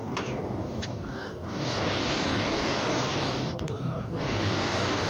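Air blown hard through a fire-blowing pipe onto a fire: two long, rushing hisses of about two seconds each, a short gap between them, with a couple of sharp clicks.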